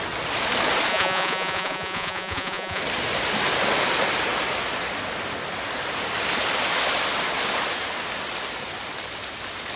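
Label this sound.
ocean waves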